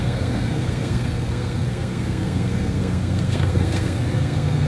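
Steady low room hum, with a couple of faint ticks about three seconds in.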